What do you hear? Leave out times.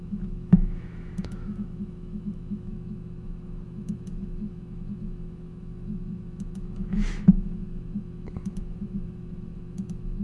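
Computer mouse clicking now and then over a steady low hum.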